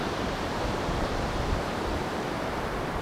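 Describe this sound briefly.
Surf breaking on a sandy beach: a steady wash of waves, with wind buffeting the microphone in low, uneven rumbles.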